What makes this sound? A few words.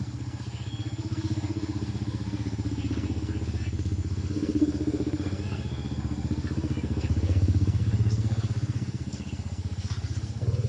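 engine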